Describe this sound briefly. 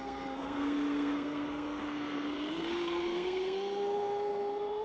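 Pro Boat Blackjack 42 RC catamaran's brushless electric motor whining at speed.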